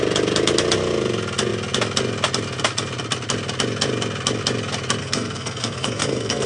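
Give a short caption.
1968 Husqvarna 250 two-stroke single-cylinder motocross engine running at idle with rapid, steady firing.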